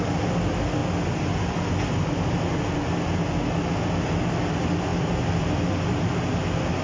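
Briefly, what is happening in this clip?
Paint spray booth's ventilation fans running steadily: an even rushing noise with a low hum under it.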